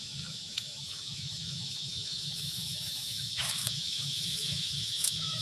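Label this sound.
insects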